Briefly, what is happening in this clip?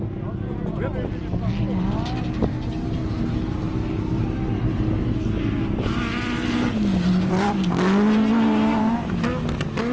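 Several autocross special (buggy) race engines revving up and down as the cars accelerate and brake around a dirt track, their overlapping pitches rising and falling throughout.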